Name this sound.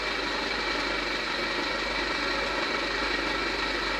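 dough-cutting machine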